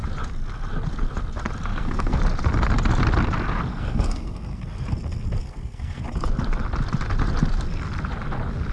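Mountain bike descending a dirt trail at speed, heard from a camera on the bike or rider: wind buffeting the microphone, with the bike rattling and knocking over bumps. It eases off briefly about five seconds in.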